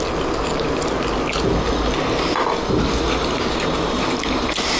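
Eating by hand at the table: wet stirring and squishing of millet dhido and chicken curry, with scattered light clicks of plates, over a steady background hiss.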